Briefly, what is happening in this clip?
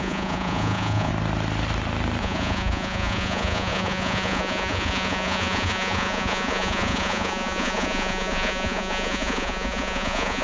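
Helicopter in flight, its rotor beat and engine growing steadily louder as it comes closer.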